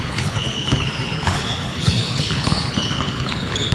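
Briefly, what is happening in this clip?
Several basketballs being dribbled on a hardwood gym floor, the bounces irregular and overlapping, with short high sneaker squeaks on the floor scattered through.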